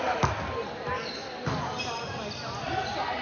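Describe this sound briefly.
Indoor volleyball rally in a large echoing gym: sharp hits of the ball.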